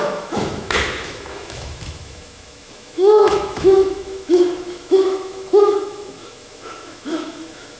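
A few low thuds on a stage floor, then a person's voice giving a run of about five short, same-pitched calls in quick succession, with one more near the end.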